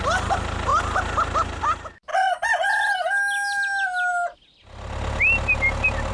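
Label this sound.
rooster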